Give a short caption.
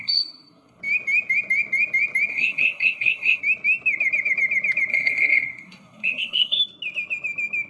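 Karl Griesbaum double singing bird cage automaton singing: its bellows-blown whistle plays fast warbling trills and runs of quick rising and falling swoops, the phrases repeating with short breaks, over a faint low whir from the mechanism. It sings in full voice, hitting all its oscillating notes, which shows the mechanism and bellows working as they should.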